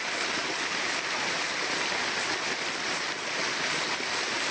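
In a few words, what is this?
waterfall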